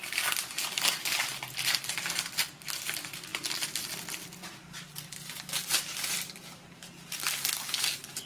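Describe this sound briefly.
Fresh banana leaves rustling and crinkling in irregular bursts as hands tear, roll and stuff them into a green bamboo tube.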